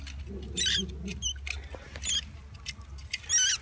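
A mouse caught in a serrated steel-jaw trap squeaking three times in high, wavering cries, the last one loudest near the end, with faint scattered clicks between them.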